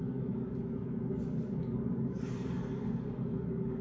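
Steady low mechanical hum, with a brief soft rustle a little past halfway through.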